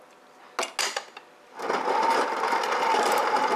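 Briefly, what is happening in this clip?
Refrigerator ice dispenser dropping ice into a ceramic mug: a steady clatter of ice falling down the chute, with the dispenser's motor running underneath.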